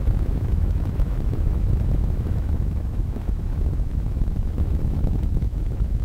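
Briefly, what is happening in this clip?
Wind buffeting the onboard microphone of an unpowered billy kart (gravity soapbox racer) coasting fast downhill, mixed with the rumble of its small tyres on tarmac. It is a steady low rumble with no engine note.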